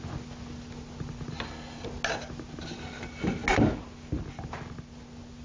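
A metal combination square knocking and clattering as it is handled and set against a wooden board on a workbench, with one sharp loud clatter about three and a half seconds in and a smaller one midway. A faint steady low hum runs underneath.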